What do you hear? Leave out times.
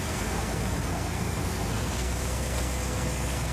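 Cross-river ferry's engine running steadily under way, a low hum, with water rushing past the hull and wind buffeting the microphone.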